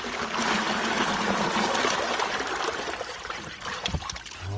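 Water and live carp pouring out of a tipped plastic tub into the shallow edge of a pond, a steady rush and splash that eases off near the end.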